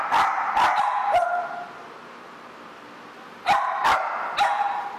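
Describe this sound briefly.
Small dogs play-barking.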